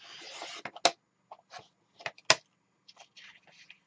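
Sliding paper trimmer cutting a sheet of paper: a short rasping stroke as the cutter head is run along the rail, then two sharp clicks and some light paper scuffing.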